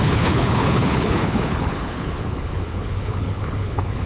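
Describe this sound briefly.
Ocean waves washing onto a shore.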